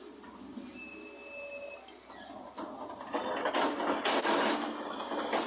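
Excavator bucket digging into a heap of broken stone-block rubble: stones scrape and clatter for about three seconds, starting about halfway through.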